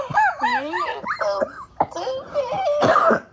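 A man laughing hard and loudly, breaking into a couple of short coughs near the end.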